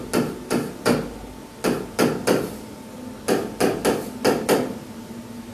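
A stylus pen tapping and scraping on the glass of an interactive display as capital letters are written: about a dozen short strokes in quick groups, stopping near the end.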